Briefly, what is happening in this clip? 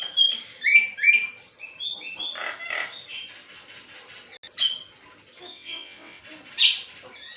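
Javan myna (jalak kebo) singing and chattering with hardly a pause: rapid runs of clicking notes mixed with short whistles and sweeping calls.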